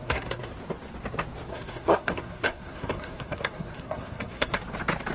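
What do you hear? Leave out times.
Stiff electrical cable strands being bent and pushed around inside a metal breaker panel: irregular clicks, scrapes and rustles of copper wire against the steel box and lugs.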